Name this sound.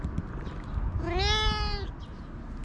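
cat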